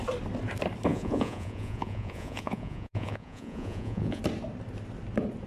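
Fingers scraping, tapping and prying at the lid of a cardboard toy box: a string of irregular scratches and taps over a low steady hum.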